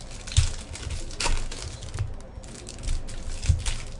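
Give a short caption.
Foil trading-card pack wrappers crinkling and tearing as packs are ripped open by hand, in a long run of irregular crackles.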